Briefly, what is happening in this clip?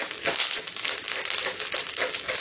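Wooden spatula scraping and shovelling hot salt over corn cobs in a wok: a dense, gritty crackle of salt grains sliding and pouring, with many small ticks.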